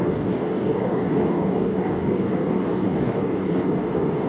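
Steady cabin noise inside an Airbus A320 on approach: engine and airflow rumble with a steady hum note running through it.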